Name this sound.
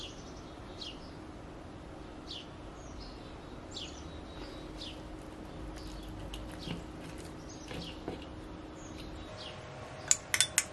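bird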